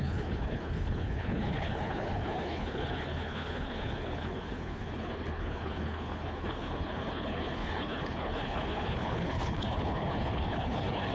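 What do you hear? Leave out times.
San Francisco Muni Breda light-rail cars running on street rails.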